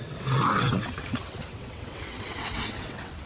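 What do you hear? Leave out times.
Harsh, loud calls from a macaque.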